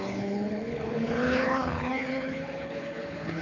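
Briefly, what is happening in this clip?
Vintage racing motorcycles running through a bend one after another, their engines rising and falling in pitch as they come off and back on the throttle.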